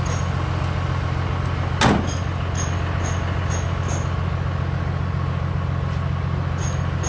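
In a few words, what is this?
car engine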